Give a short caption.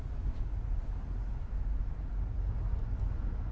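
Steady low rumble of a double-decker bus driving, heard from inside its upper deck.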